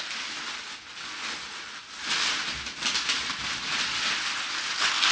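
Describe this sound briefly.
Plastic shrink-wrap being torn off a cardboard box.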